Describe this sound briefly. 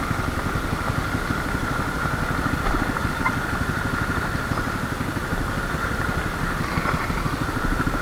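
Small dirt bike engine running at a low, steady level.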